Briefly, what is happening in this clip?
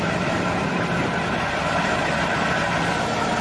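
Boat engine running steadily with churning water.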